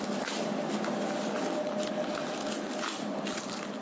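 Snap-off utility knife cutting open a paper padded mailer: steady paper scraping and rustling, with a few sharp clicks and crackles, the clearest near the start and about three seconds in.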